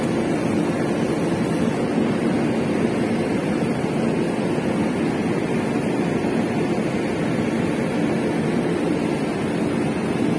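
JCB's diesel engine running steadily, with an even, unchanging drone.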